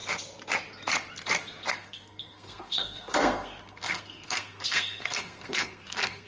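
Wooden pepper mill grinding coarse black pepper: a rasping click about two to three times a second as the top is twisted, with one louder knock about three and a half seconds in.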